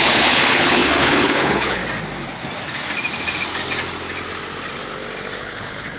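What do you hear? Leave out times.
A bus engine passing close by.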